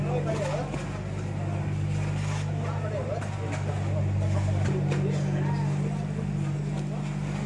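Several people talking in the background over a steady low motor hum.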